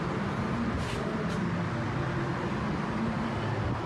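Steady outdoor street noise with passing traffic and faint voices in the background.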